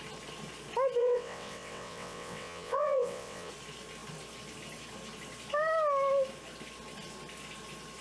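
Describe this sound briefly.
Bath water running steadily from a tap into a tub.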